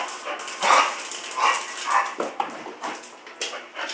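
A dog vocalizing softly in a string of short calls, one every half second or so.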